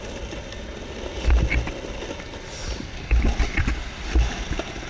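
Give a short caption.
Longboard wheels rolling over city asphalt: a steady low rumble broken by irregular knocks and clacks as the board rides over cracks, painted crossings and seams.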